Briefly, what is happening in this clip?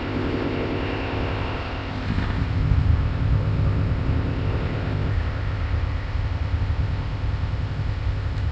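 Yamaha Ténéré 700's parallel-twin engine running under way, its pitch repeatedly rising as it accelerates and dropping back at each gear change.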